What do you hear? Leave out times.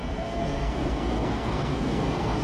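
Enshu Railway 2000-series electric train pulling out and gathering speed past the platform: the traction motors' whine rises steadily in pitch, with the wheels clicking over rail joints as the cars go by.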